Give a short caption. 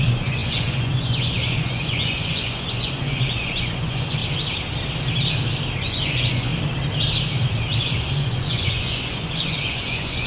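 Dawn chorus: many songbirds singing at once, a dense, unbroken mix of high chirps and trills, over a steady low hum.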